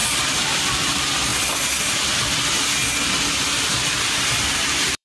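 Steady hissing machine noise with a faint low hum underneath, cutting off abruptly about five seconds in.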